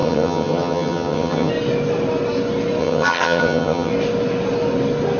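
A single sharp clank of cookware, a pot or utensil knocked on metal, a little over halfway through, ringing briefly. Under it runs a steady kitchen hum with a constant tone, and there is a fainter knock near the end.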